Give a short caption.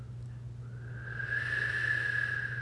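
Howling snowstorm wind.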